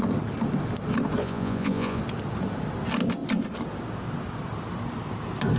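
Plastic fuel-filler gas cap being screwed back onto a Ford's filler neck: a string of irregular sharp clicks as it is turned and its ratchet tightens, with one louder click near the end.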